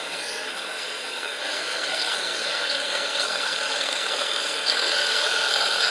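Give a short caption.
Radio-controlled model tractor running as it moves a heavy roller over sand.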